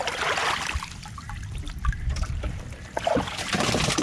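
Water splashing and trickling around a small wooden boat, with a run of knocks and clicks from about three seconds in.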